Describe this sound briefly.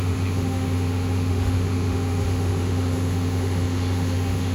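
CAT M318D wheeled excavator's diesel engine running steadily at a constant speed as its hydraulics raise the high-rise cab.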